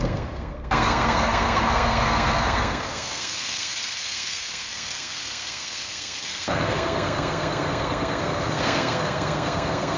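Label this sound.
machinery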